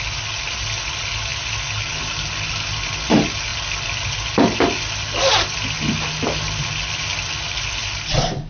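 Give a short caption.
A cupboard door and a glass knock.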